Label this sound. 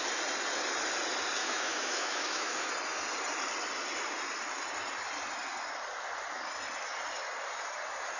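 rain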